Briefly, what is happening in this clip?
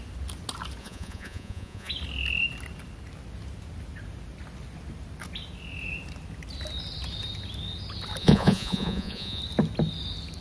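Birds calling.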